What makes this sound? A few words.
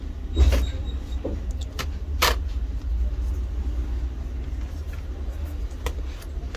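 keyboard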